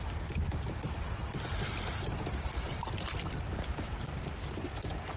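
Irregular light taps and slaps, small fish flapping against the boat's hull, over a steady low rumble.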